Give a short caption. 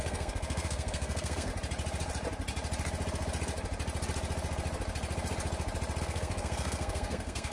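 Small engine of a hydraulic pump unit running steadily, driving the jack on a foundation pier as it lifts a settled brick column.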